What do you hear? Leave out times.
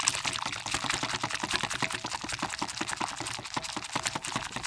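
Fresh cream being whipped by hand with a balloon whisk in a glass bowl: fast, splashy, rhythmic strokes with sharp clicks throughout.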